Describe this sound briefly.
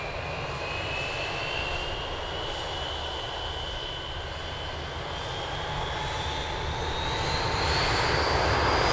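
Jet airliner's turbofan engines running with a steady whine.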